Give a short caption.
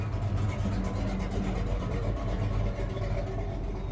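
V8 muscle car exhausts rumbling as classic cars roll slowly past.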